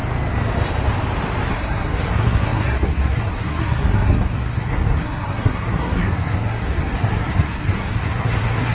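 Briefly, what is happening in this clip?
Motorcycle engine droning at cruising speed with wind buffeting the microphone.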